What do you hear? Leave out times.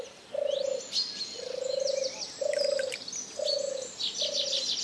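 Birds chirping with repeated short rising calls.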